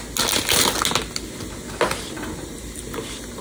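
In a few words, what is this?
foil wrapper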